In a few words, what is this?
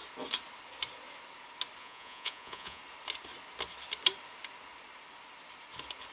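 loom bands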